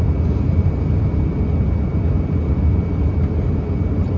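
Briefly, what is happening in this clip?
Steady low cabin rumble inside an Airbus A321-131 on descent, the airflow and engine noise heard from a seat beside the wing.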